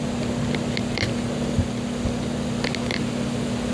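Knife work on a fish fillet: a handful of short, sharp clicks and taps as the blade works around the rib cage, over a steady low hum.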